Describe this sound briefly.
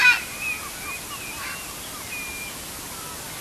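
A flock of shorebirds, sandpipers and plovers, keeps up many small overlapping chattering calls.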